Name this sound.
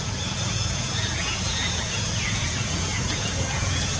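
insects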